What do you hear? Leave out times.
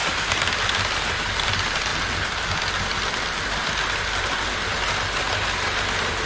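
HO-scale model trains rolling on KATO Unitrack: a steady, rain-like rolling noise of wheels on rail. It eases a little as an E5 Shinkansen set runs away.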